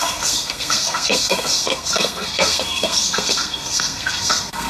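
Sliced herbs scraped off a plate and dropping into a blender jar, with a run of sharp clicks and taps about one to two seconds in. Birds chirp throughout.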